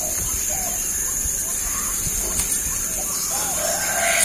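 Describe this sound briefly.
Garden ambience: a steady high-pitched insect drone, with short, faint bird calls coming in a few times and a few soft clicks.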